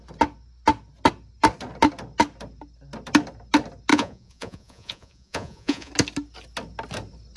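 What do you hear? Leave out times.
Bamboo being chopped and knocked with a hatchet blade: runs of sharp wooden strikes.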